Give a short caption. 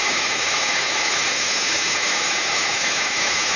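Tenya CUT50 plasma cutter's PT31 torch cutting through 10 mm steel plate at 50 A: a steady, loud hiss of the plasma arc and compressed air, with a faint steady high tone under it.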